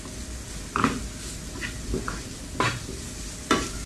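Wooden spatula scraping and tapping against a nonstick frying pan while stirring frying shallots and tomato with spice powders, over a faint sizzle. Three sharper scrapes come about one, three and four seconds in.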